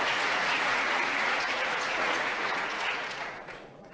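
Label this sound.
table tennis ball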